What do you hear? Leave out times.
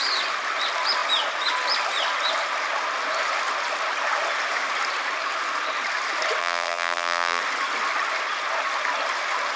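Small stream running, a steady rush of flowing water.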